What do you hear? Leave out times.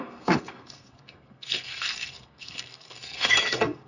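Cardboard and plastic packing wrap rustling and crinkling as trailer parts are pulled from their shipping box, in bursts.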